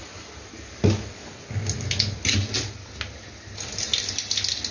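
A knock and a few clatters of pots, then water gushing into a kitchen sink from about four seconds in, as parboiled basmati rice is drained.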